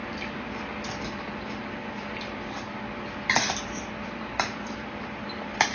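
Metal spoon and fork clinking against a ceramic plate while eating: a few short, ringing clinks, over a steady low hum.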